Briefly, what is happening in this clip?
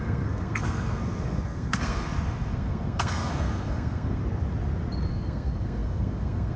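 Honor guard's ceremonial rifle drill ringing in a large marble hall: the echo of a loud strike dies away.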